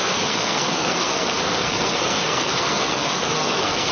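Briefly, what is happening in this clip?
Steady rain falling on wet paving stones, an even hiss of drops with no change in strength.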